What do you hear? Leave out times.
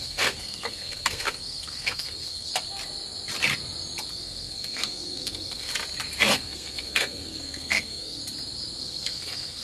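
Crickets trilling steadily at a high pitch, with scattered short knocks and scrapes from a trowel and a plastic bucket as wet cement mortar is tipped out and spread.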